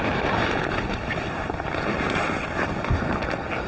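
Soft rustling and creaking of a Haven XL hammock tent's fabric and the inflated Therm-a-Rest air pad inside it as a man shifts his weight and sits up, with a few faint knocks in the second half.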